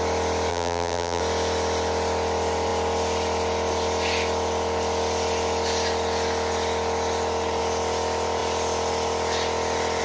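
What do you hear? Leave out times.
Small electric pump of an air-conditioner cleaning kit running with a steady hum, forcing water through a spray wand onto the indoor unit's coil with a faint hiss.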